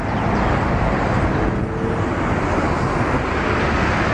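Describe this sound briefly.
Steady city street traffic.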